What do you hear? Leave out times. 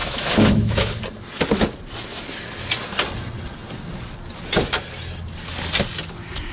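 Rummaging through dumpster trash: paper, cardboard and plastic bags rustling and scraping.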